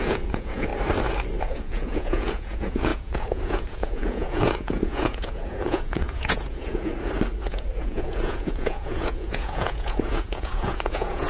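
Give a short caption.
Close-miked bites of soft, powdery ice off a metal spoon: dense, continuous crunching with squeaky crumbling as the ice is bitten and chewed.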